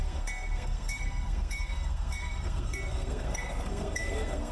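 A locomotive bell rings steadily, just under two strikes a second, over the low rumble of a small diesel switcher locomotive rolling slowly past.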